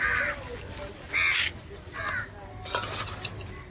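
A bird calling three times, each call short and about a second apart, with a single light click near the three-second mark.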